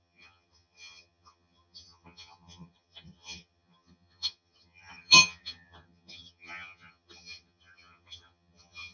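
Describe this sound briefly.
Close-miked eating: wet chewing and small smacking clicks of a mouth working through miswa noodle soup, sardines and rice.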